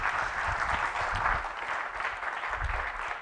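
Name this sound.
applause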